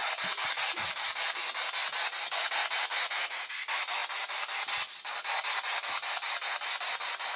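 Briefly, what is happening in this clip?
Ghost box (spirit box) sweeping through radio stations: a steady rasping hiss of static, rapidly chopped, with a few brief gaps.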